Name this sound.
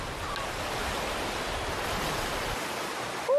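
waves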